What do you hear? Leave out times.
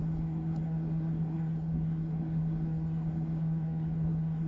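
Cabin noise inside a Boeing 737-800 rolling on the runway just after landing: its CFM56 turbofan engines and the rolling airframe make a loud, steady rumble with a constant low hum.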